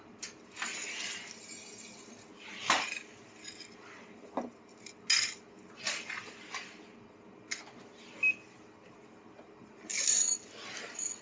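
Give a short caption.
Ceramic cups, saucers and metal utensils clinking and knocking as they are handled behind a coffee bar, a couple of dozen separate strikes, many of them ringing briefly, over a steady low hum.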